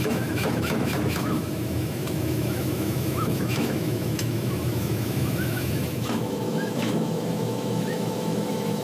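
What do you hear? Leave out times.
Power forging hammer striking a red-hot steel crankshaft billet.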